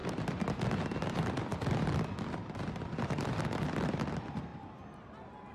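Fireworks going off in a dense barrage of bangs and crackling, dying away about four seconds in.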